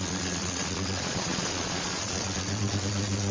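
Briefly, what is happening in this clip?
Ultrasonic tank running with a 28 kHz transducer, sending ultrasound through a glass container standing in the water. It makes a steady electrical hum with a thin high whine over an even hiss from the agitated water.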